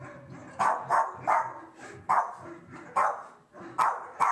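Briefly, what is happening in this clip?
Dogs barking in short rhythmic groups of two to four, a tune barked out by the dogs of the Volkswagen commercial on a television, heard through the TV's speaker. The Boston terrier watching may be barking along.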